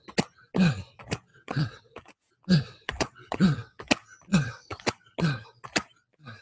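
A man grunting and breathing hard while doing jumping jacks: a short groan that falls in pitch about once a second, each followed by a sharp tap, growing fainter near the end.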